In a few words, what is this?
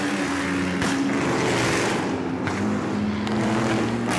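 car engine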